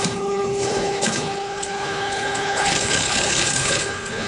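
Industrial automatic pattern sewing machine stitching through a clear plastic template. It runs with a steady whine and a rush of mechanical noise that swells about three seconds in, plus a couple of sharp clicks in the first second and a half.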